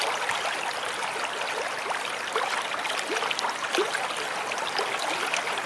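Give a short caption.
Steady water sound: a continuous wash with many small drips and splashes through it.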